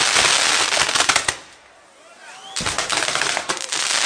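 Castillo fireworks tower burning: a dense, rapid crackling and popping of firecrackers. It cuts off suddenly about one and a half seconds in, leaving about a second of quieter sound with a few short whistling glides, then the rapid crackling starts again.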